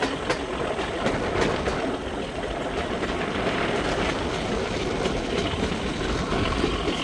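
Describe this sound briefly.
Class 37 diesel locomotive's English Electric V12 engine working hard as it hauls the train.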